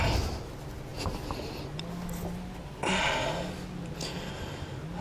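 A man sniffing sharply twice, about three seconds apart, with a small click between them.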